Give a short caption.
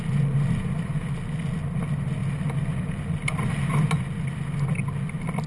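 Rushing airflow on a hang glider's mounted camera in flight.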